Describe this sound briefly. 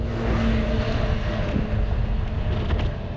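Road traffic passing.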